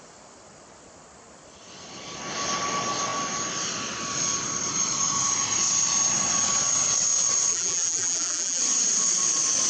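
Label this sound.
turboprop airliner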